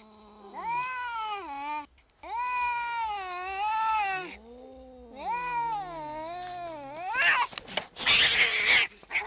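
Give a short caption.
Two cats caterwauling in a standoff: long, drawn-out yowls that rise and fall in pitch, one voice low and one high, overlapping.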